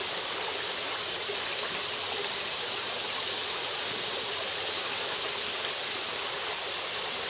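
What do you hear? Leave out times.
Shallow creek water running over and around a rock, a steady rushing.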